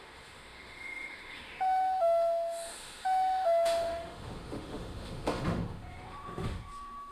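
Inside an Osaka Monorail car, a two-note descending chime sounds twice. It is followed by the low rumble of the car running, with a few heavy thumps.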